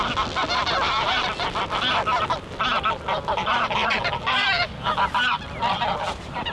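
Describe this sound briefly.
A flock of geese honking.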